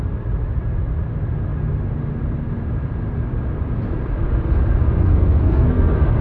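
Jet engines of a Boeing 747 freighter on takeoff: a deep, steady rumble with a faint thin whine above it, growing louder about four and a half seconds in.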